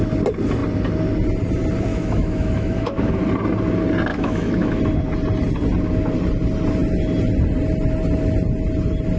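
Diesel engine of a Mahindra EarthMaster SX backhoe loader running steadily under load while its backhoe arm and bucket push soil into a trench, with a steady whine above the engine note. Two faint knocks come about a half and three seconds in.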